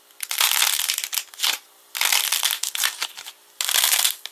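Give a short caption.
Hardened glossy coating on a soft clay lump cracking and crunching as hands squeeze and bend it, in irregular bursts of crisp crackling.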